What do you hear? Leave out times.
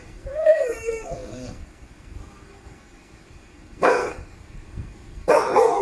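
American bully dog whining.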